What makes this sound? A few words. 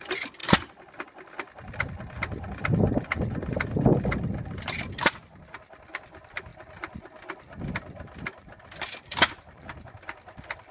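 stationary engine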